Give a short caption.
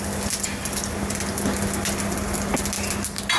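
Kebab skewers sizzling over a charcoal grill, with scattered pops and crackles over a steady low hum.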